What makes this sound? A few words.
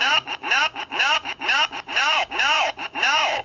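talking toy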